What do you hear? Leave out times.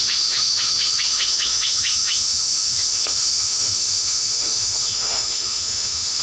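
A steady high-pitched insect chorus.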